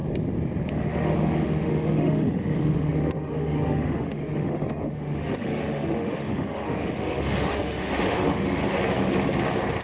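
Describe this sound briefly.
Helicopter flying low overhead.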